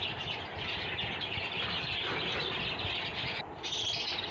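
Budgerigars chattering and chirping without a break, with a louder burst of calls about four seconds in.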